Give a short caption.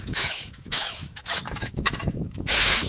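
Electric chipping hammer with a chisel bit hammering against a metal electric motor stator in short, loud, irregular bursts.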